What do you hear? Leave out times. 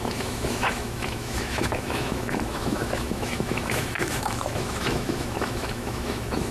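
Close-miked chewing and biting of a Philly cheesesteak skillet, with many irregular wet mouth clicks and smacks over a steady low hum.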